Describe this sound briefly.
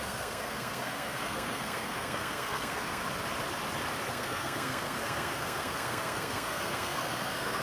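Shallow spring-fed stream running over stones, with a small cascade spilling from a stone wall into a pool: a steady rush of water that grows slightly louder.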